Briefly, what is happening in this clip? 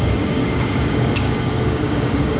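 Steady drone of shop machinery, like a running ventilation fan or air-handling unit.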